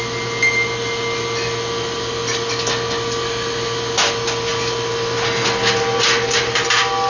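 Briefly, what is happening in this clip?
Metal locker being handled.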